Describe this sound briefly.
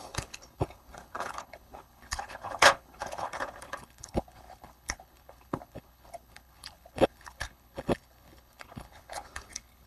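A person slurping steamed oysters from the shell and chewing them, with small clicks and scrapes of an oyster knife prying the shells open.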